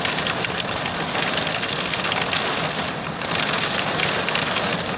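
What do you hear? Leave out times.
Heavy thunderstorm rain pelting a car's windows and roof, heard from inside the car as a steady, dense patter.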